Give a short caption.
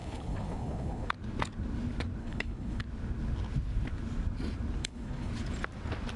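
Tent being pitched: soft rustling.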